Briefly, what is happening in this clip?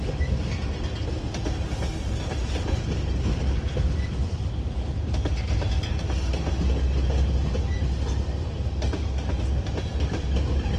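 Freight train cars rolling past on the rails with a steady rumble.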